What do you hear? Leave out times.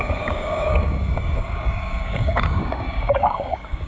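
Bottlenose dolphins heard underwater.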